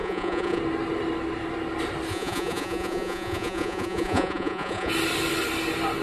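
KiHa 11 diesel railcar with a Cummins engine running along the line, with a steady hum and wheel-on-rail noise. A click comes about four seconds in, and a burst of hiss lasting about a second follows shortly after.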